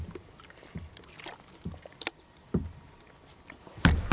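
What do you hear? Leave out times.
Scattered handling knocks and clicks as a plastic water bottle is drunk from and put away in a kayak.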